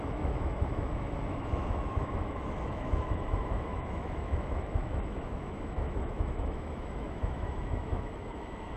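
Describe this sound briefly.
Southern electric multiple-unit train running through the station with a rumble and a faint whine that slowly falls in pitch.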